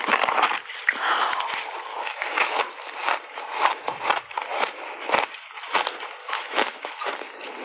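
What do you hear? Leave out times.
Chewing and crunching a mouthful of ice coated in matcha milk powder: dense, continuous crackling crunches.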